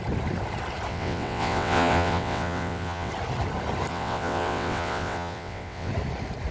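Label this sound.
ocean waves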